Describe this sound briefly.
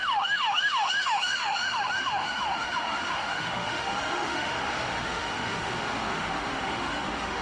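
Police car siren running through its tones.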